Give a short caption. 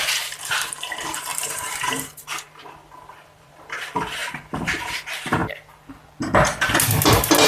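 Cooked cassava leaves are lifted from a stainless steel pot onto a plate, with soft clinks of utensils against the pot and water dripping and splashing.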